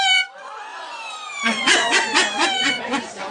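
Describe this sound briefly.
A siren wailing.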